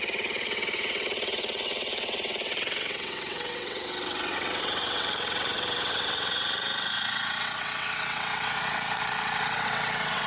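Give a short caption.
Small walk-behind power tiller's engine running steadily under load as its tines till soil.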